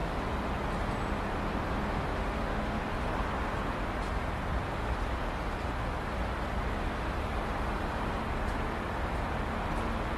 Wakefield Westgate train station, Wakefield, UK - Wakefield Westgate station
Sitting on the platform, waiting for a train.
December 2016